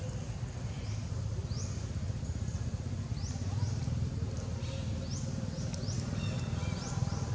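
Outdoor background: a steady low rumble with many short, high chirps, each rising quickly in pitch, repeated irregularly every half second or so.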